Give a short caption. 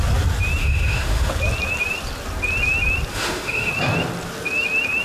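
A two-stroke rescue cut-off saw cuts through a metal roller shutter.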